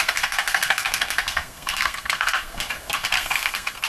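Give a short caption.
Typing on a computer keyboard in runs of quick keystrokes. A few scattered keys come first.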